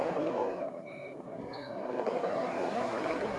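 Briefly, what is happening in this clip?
Airflow rushing over the microphone in paraglider flight, dipping briefly a few times. Over it, a variometer's short repeating beeps come in runs that step up in pitch, the vario's signal of climbing in lift.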